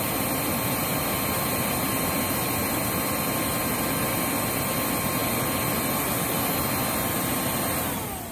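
Riccar R25P upright vacuum's suction motor running steadily at full speed with a high whine and a rush of air. Near the end it shuts off and winds down, its pitch falling.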